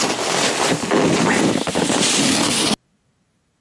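Wind rushing over an outdoor microphone, a loud rough noise that cuts off suddenly about three seconds in.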